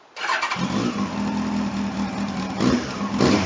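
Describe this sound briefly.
Yamaha FZS1000 Fazer's inline-four engine through a Beowulf aftermarket silencer with its baffle fitted.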